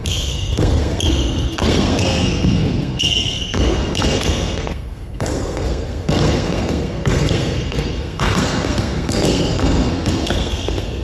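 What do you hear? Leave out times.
Sneakers squeaking on a sports-hall court floor, with repeated soft taps and thuds of a footbag being kicked and the player's feet landing, in an irregular run of short knocks and quick high squeaks. A low steady hum lies beneath.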